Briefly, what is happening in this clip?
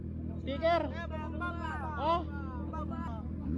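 Kawasaki ZX-6R sport bike's inline-four engine.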